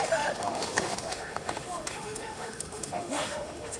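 Several riders' voices talking at a distance, with scattered clicks of horses' hooves on the paved road.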